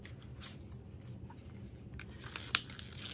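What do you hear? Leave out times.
Paper and card packaging being torn open and handled: scattered rustling and tearing.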